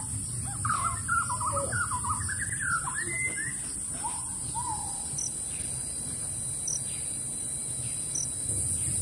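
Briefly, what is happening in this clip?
A forest bird calling.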